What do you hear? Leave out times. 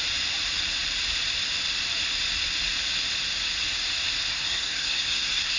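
Water pouring in thin streams down a fountain wall and splashing onto the pavement: a steady, even hiss.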